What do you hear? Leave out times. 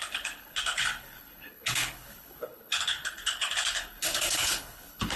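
Keys typed in quick runs on an Endorfy GK650K Omnis mechanical keyboard with Kailh Red linear switches and pudding keycaps, in several bursts with short pauses and a few deeper thuds among the clicks. The keys sound slightly hollow, with a ping inside.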